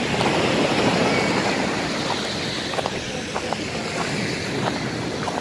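Steady rush of Black Sea surf on a sandy beach, with a few faint footsteps on sand in the second half.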